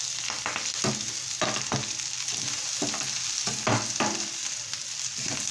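Chopped onions, green chillies and curry leaves sizzling in oil in a steel pan while a metal spoon stirs turmeric through them. The spoon scrapes and clinks against the pan in quick, uneven strokes, loudest about three and a half seconds in.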